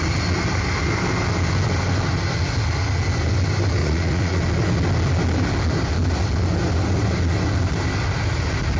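Jet engine of a jet-powered show vehicle running with its afterburner lit, a loud, steady, continuous rush with a strong deep rumble.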